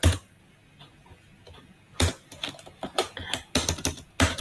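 Typing on a computer keyboard: two clicks at the start, then after a pause a quick, uneven run of about a dozen keystrokes.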